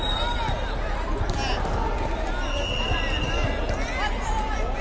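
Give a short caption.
Air volleyball rally on an indoor court.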